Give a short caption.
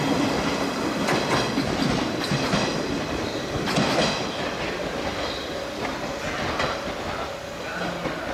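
Electric multiple-unit train running past on jointed rail, its wheels clicking over the rail joints.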